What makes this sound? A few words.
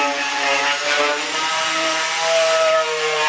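wire wheel grinder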